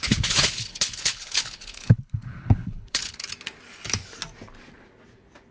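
Steel tape measure retracting: the blade whirrs and rattles back into its case for about two seconds and ends in a sharp clack as the hook hits the case. A few more clicks and a short rattle follow as the tape is handled again.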